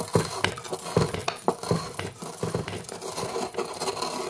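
Pestle crushing dried rosemary in a mortar: irregular knocks with scraping and grinding between them.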